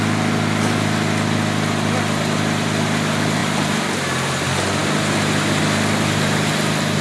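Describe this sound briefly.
Outboard motor of a coaching launch running steadily, over wind and water hiss.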